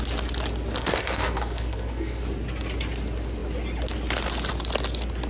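Plastic snack-chip bags crinkling as they are handled, in a few short rustles, the sharpest about a second in, over a low steady hum.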